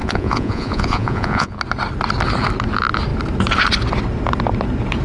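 Isuzu Trooper's engine running at a low, steady rumble, heard from inside the cabin as it creeps over rough ground, with many scattered sharp clicks and knocks.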